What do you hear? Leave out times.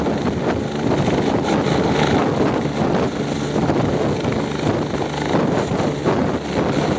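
UH-72 Lakota helicopter running with its rotor turning.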